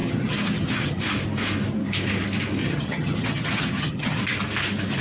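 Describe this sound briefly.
Plastic bag crinkling and rustling in irregular bursts as it is pulled off a block of cheese by hand, over a steady low hum.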